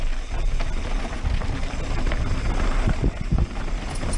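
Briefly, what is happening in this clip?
Wind buffeting an action camera's microphone as a mountain bike rolls fast down a dirt and rock trail, with tyre crunch and frequent knocks and rattles from the bike over bumps and stones.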